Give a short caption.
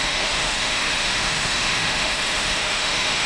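Sawmill band saw running steadily while timber is handled and fed on the roller table: a loud, even mechanical noise with one constant tone running through it.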